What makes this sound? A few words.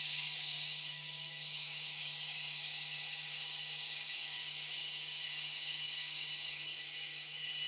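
spray hiss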